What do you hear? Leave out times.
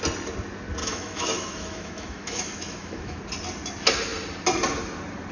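Irregular metallic clicks and knocks from the steel parts of a homemade lathe being handled, about half a dozen.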